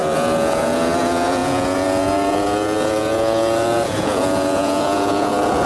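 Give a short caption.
Motorcycle engine revving during a wheelie.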